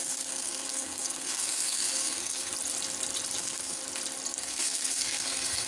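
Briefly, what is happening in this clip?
Masala-coated whole fish shallow-frying in a little oil on a flat tawa, a steady sizzle over a faint steady hum from the induction cooktop.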